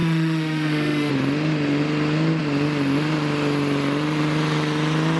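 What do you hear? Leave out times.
Limited pro stock semi truck's turbocharged diesel engine at full power pulling the sled.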